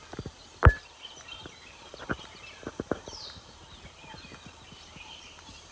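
Scattered clicks and knocks of a handheld phone being moved about and footsteps, with one sharp, much louder knock just under a second in. Faint bird chirps sound behind.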